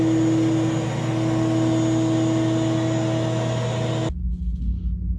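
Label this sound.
power sander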